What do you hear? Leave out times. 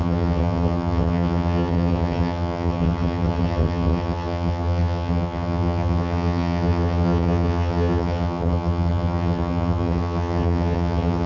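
Steady low rumble of a car driving at road speed: engine and tyre noise, heard from inside the cabin.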